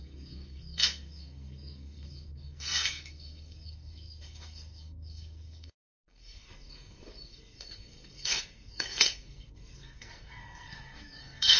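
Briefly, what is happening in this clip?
Potting soil and pots handled during repotting.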